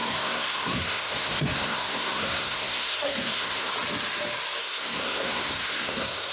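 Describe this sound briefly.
Chicken pieces and chopped tomatoes sizzling in oil in a metal pot, with a steady hiss, while a wooden spatula stirs them, scraping and knocking against the pot many times.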